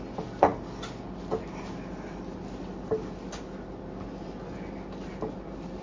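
Hands squeezing and mixing a soft Bisquick dough in a mixing bowl, with a few light knocks and clicks against the bowl, the sharpest about half a second in. A faint steady hum underneath.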